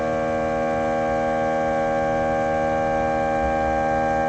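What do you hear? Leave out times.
Zenbot 4896 CNC router's axis motors whining steadily as the gantry travels back to its home corner to zero out.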